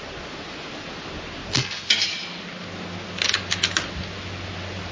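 Reximex Pretensis PCP air rifle firing once, a single sharp crack with a quieter knock just after it. About a second and a half later its action is worked in a quick run of metallic clicks, loading the next pellet.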